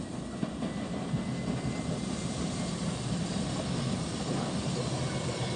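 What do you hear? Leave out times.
Steam locomotive 3642, a New South Wales 36 class, and its train of heritage carriages rolling past on a curve.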